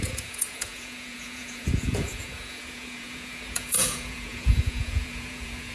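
Hands handling small cut pieces of polymer clay on a tabletop: soft low bumps about one and a half and four and a half seconds in, and one sharp click about three and a half seconds in, the loudest sound, over a faint steady hum.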